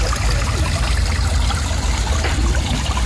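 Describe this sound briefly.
Water trickling steadily, as from a small stream or garden water feature, with scattered high bird chirps.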